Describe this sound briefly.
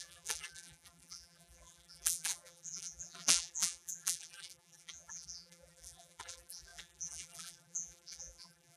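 Wooden sticks knocking and clacking together at irregular intervals as they are handled and laid on a stick rack, with birds chirping.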